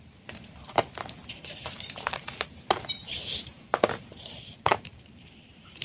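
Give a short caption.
Thread snips and ribbon being handled on a tabletop.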